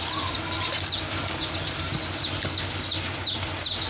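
Small birds chirping in the background: many short, high, falling cheeps, several a second, over a low steady hum.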